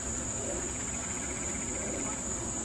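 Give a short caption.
Insects droning steadily at a high pitch in a summer pasture.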